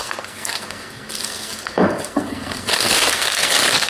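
Plastic shopping bag being handled: a few light crinkles and clicks at first, then loud continuous rustling and crinkling from about three seconds in as the bag is dug through.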